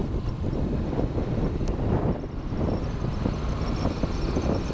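A 150cc motorbike running while being ridden, with heavy wind noise on the microphone.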